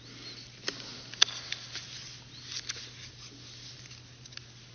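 A quiet pause with a steady low electrical hum, broken by a few small, sharp clicks and taps; the loudest comes about one and a half seconds in.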